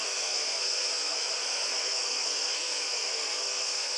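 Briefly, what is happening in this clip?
QS-2008 SMD vacuum pick-up station running: a steady airy hiss from its vacuum pump and airflow, with a faint hum underneath.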